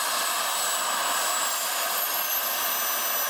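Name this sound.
model helicopter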